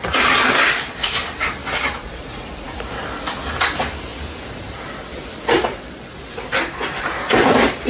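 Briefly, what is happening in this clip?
Plastic boiler flue pipe being handled and pushed into place.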